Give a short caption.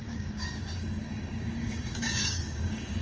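Freight train of steel tank cars rolling past: a steady low rumble of wheels on rail that grows louder.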